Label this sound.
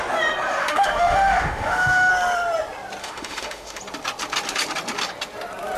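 rooster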